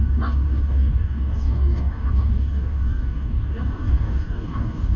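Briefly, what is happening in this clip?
Shinkansen bullet train running at speed, heard inside the passenger cabin.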